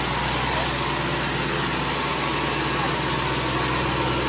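Two 55 hp tractor diesel engines, a Kubota and a John Deere, running steadily under heavy load while pulling against each other in a tug-of-war; the red tractor's front wheels are lifted off the ground by the strain.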